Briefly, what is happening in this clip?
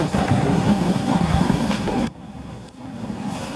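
Wind rushing over a bicycle-mounted camera's microphone, mixed with tyre noise on a wet road and passing car traffic, with a few sudden brief drops in the noise.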